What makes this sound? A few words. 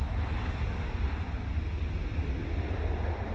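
jet engine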